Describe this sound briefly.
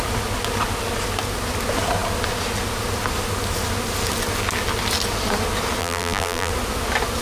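Honeybees from a swarm being hived, buzzing steadily as many fly around the open hive, with scattered light clicks throughout.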